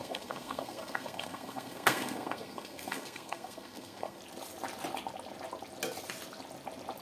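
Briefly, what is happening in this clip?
A spoon knocking and scraping against a stainless-steel pot while chicken curry is stirred.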